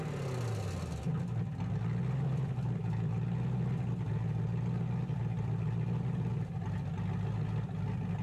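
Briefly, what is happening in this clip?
1995 Land Rover Discovery 3.9 V8i engine, heard at the exhaust with its centre silencer removed.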